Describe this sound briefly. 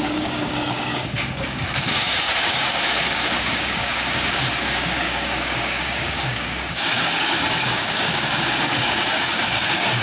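Diesel engines of an excavator and a concrete mixer truck running steadily.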